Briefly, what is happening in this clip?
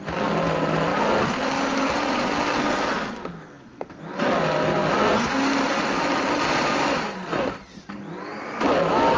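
Optimum G2.1 high-speed blender running its sauces preset on a thick curry-sauce mixture, the motor speeding up and easing off in cycles.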